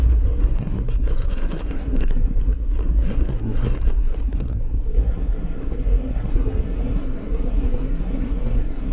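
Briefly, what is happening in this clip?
Irisbus Cityclass city bus with an Iveco Cursor compressed-natural-gas engine driving, heard from the driver's cab: a steady low engine and road rumble with a constant hum.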